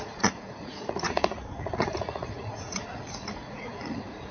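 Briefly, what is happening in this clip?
Small plastic spinning tops spinning on a wooden board: faint scattered clicks as the two tops knock together.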